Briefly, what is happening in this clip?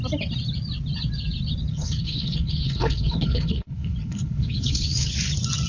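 Birds calling in the background.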